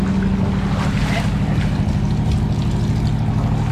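Small engine running steadily at an even speed.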